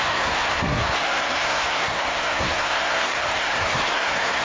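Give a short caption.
A dense shoal of catfish thrashing and splashing at the surface in a feeding frenzy, a steady rushing patter like heavy rain on water.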